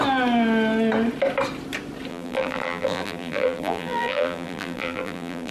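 Spaghetti being stirred in a metal pot with a metal utensil that clinks and scrapes against the pot's side several times, as butternut squash sauce is poured in. A voice gives a short drawn-out falling 'ooh' at the start, over a steady low hum.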